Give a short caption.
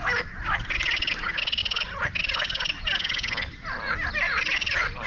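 Frogs calling in a loud chorus.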